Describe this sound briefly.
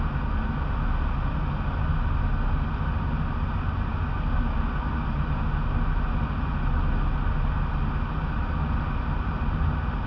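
Light aircraft's piston engine and propeller droning steadily, heard inside the cockpit.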